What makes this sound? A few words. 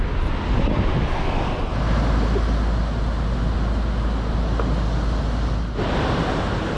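wind and surf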